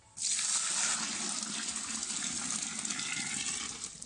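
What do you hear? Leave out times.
Hot water poured from a stainless steel pot into a plastic bucket, a steady stream splashing onto sugar and cornmeal.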